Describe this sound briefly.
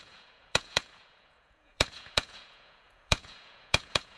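Gunshots from a competitor firing on a 3-Gun stage.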